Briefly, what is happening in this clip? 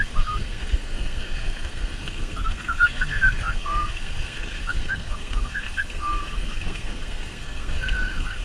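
Mountain bike rolling down a muddy dirt trail: a fluctuating low rumble from the tyres and bike over the ground, under a steady high hiss.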